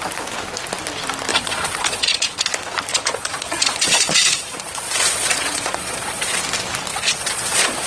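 Jointed tent pole sections being unfolded and snapped together: a run of sharp clicks and rattles, densest and loudest about three and a half to four and a half seconds in.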